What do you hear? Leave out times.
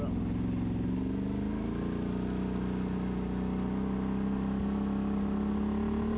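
2022 Can-Am Outlander 850 XMR's Rotax V-twin engine, with a CVTech primary clutch, pulling away and running at a steady cruise on a warm-up ride.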